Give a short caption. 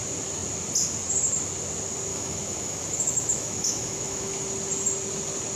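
Outdoor nature ambience: a steady, high-pitched insect drone.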